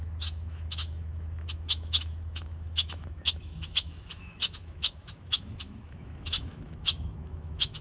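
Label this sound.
red-winged blackbird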